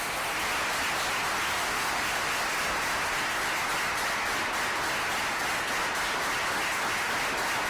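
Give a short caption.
Audience applauding.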